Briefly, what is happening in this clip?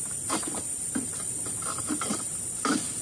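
Scattered faint knocks and rustles of a long-poled harvesting sickle (egrek) working among oil palm fronds, over a steady high-pitched insect drone.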